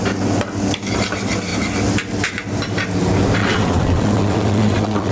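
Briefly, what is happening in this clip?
Rock samphire and shallots stewing in butter in a stainless-steel saucepan with a soft sizzle, a metal spoon stirring and clicking against the pan now and then. A steady low hum runs underneath.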